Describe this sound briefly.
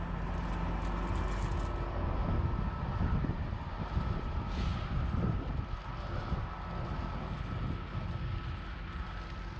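Heavy truck's diesel engine idling steadily.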